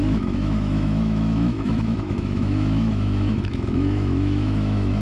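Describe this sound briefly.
Beta Xtrainer two-stroke dirt bike engine pulling along a trail, its note rising and falling as the throttle is worked on and off.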